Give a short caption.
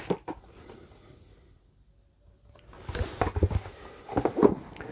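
Cardboard game boxes and paper sheets being handled.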